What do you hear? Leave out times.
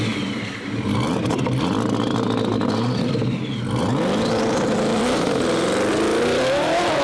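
Twin-turbo C8 Corvette V8 revving hard and accelerating, its pitch climbing and dropping sharply at each quick gear change through freshly fitted transmission clutches.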